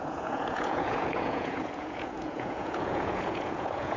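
Mountain bike rolling over a rough road: faint tyre noise with scattered small clicks and rattles.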